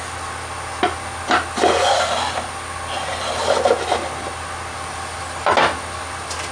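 Cherry burl lid sliding in the grooves of a small thermally modified ash box: a few light wooden clicks, then two spells of wood rubbing on wood as the lid is slid out and back in, and a louder wooden knock about five and a half seconds in, followed by a few faint taps.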